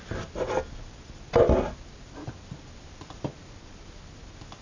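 A single sharp knock about one and a half seconds in, with faint handling noises before it and a few small clicks after.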